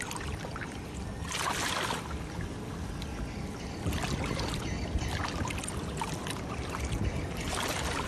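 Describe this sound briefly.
Water rushing and splashing in the bow wave of a large container ship passing close by, over a low steady rumble.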